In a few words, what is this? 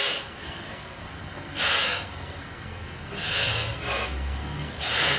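breathing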